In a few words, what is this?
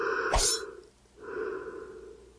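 breathing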